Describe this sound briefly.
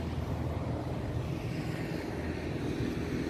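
Street traffic: the engine of a motor vehicle running close by, a steady low hum with road and wind noise.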